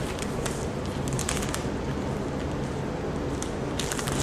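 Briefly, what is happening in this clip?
Deflated foil balloon crinkling and crackling as it is handled and folded, in several separate bursts, over a steady low hum.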